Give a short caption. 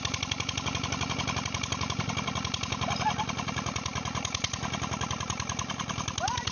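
Old Petter ('Peter') diesel engine running steadily with a rapid, even chugging beat, freshly started.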